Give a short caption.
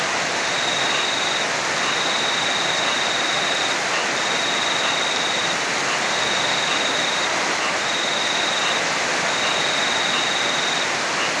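Heavy rain falling steadily, an even rushing hiss with no thunder.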